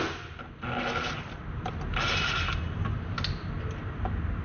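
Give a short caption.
Makita cordless impact driver driving screws into a metal drawer slide rail on a cabinet panel.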